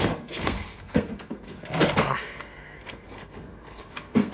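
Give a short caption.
A scattered series of light knocks, clicks and rustles from cardboard spice packets being handled on a wire wall rack in a kitchen.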